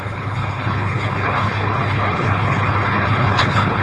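Running noise of a 200 series Shinkansen heard inside the passenger car: a steady low hum with rushing noise, growing steadily louder. There is one short click near the end.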